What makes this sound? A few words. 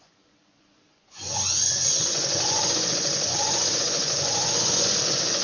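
sewing machine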